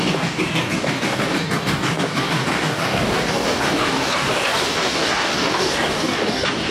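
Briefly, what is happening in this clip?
Reading & Northern 425, a 4-6-2 Pacific steam locomotive, running light without a train.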